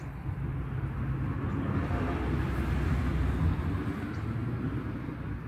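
A vehicle driving past, its noise swelling to a peak about two and a half to three and a half seconds in and then fading.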